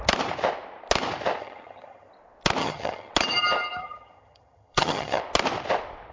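About eight 9mm pistol shots from a Glock 19X with a G-Flex binary trigger, which fires once on the pull and once on the release, so the shots come mostly in close pairs. A hit on a steel plate rings clearly for under a second after the shot about three seconds in.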